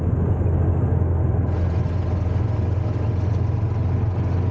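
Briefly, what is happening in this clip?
Crickets chirping over faint outdoor noise.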